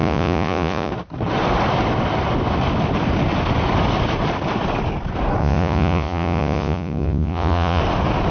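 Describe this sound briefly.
Wind rushing over an action camera's microphone while a splitboard slides and scrapes down crummy late-season snow, the board's base and edges hissing through the surface. The rush eases briefly several times.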